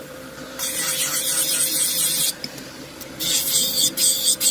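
Electric nail drill (e-file) filing an acrylic nail: the spinning bit grinds against the nail in two spells of gritty hissing, each about a second and a half long, over a steady faint hum.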